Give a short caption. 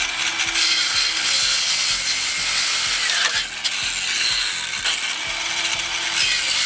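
Cordless circular saw running steadily as it cuts through a wooden board.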